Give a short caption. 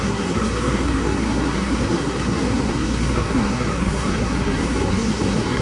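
Airbus A321neo's jet engines running at low taxi power: a steady rumble and hiss with a faint steady whine above it.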